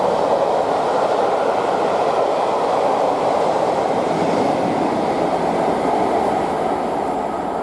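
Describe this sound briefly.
LMS Black Five steam locomotive 44871 comes through at speed with its train of coaches.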